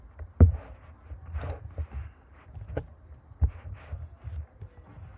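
Low rumbling room noise with a few sharp clicks or knocks, the loudest about half a second in and two more around three and three and a half seconds in.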